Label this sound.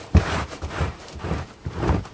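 brush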